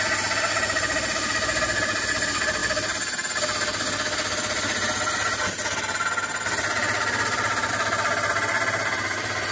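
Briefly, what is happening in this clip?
Bench-mounted electric woodworking cutter running at speed as a wooden board is pushed across its blade, a steady high-pitched whine over a low hum.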